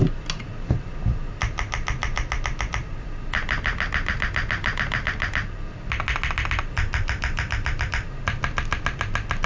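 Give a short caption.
Owlabs Link65 mechanical keyboard with lubed Wuque MM switches on an aluminium plate, in a fully foamed case, being typed on fast: bursts of rapid key clicks with short pauses between them.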